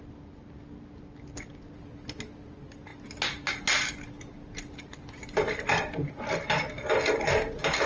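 3D-printed plastic model parts clicking and clattering as they are handled and fitted together: a couple of sharp clicks about three and a half to four seconds in, then a busier run of clicks and rattles toward the end.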